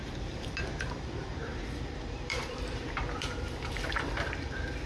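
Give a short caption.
A serving spoon clinking and scraping against a glass baking dish and a plate as roasted sausage, peppers and potatoes are dished up. There are several sharp clinks.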